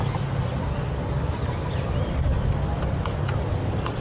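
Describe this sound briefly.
Hushed open-air ambience of a crowd and players standing silent at a rugby ground.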